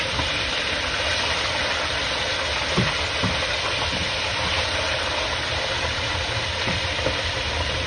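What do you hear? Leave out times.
Pieces of fish deep-frying in a pan of hot fat, a steady sizzle. The fish is still wet, and its water is boiling off.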